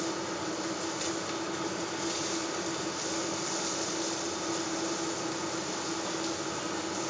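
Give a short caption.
Shrimp and fish frying in oil in a pan, a steady sizzle over a constant low hum.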